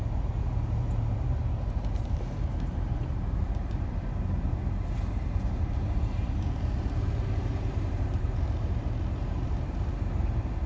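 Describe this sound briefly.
Road traffic heard from inside a car waiting at an intersection: a steady low engine and traffic rumble, muffled by the cabin, as cars drive across the junction.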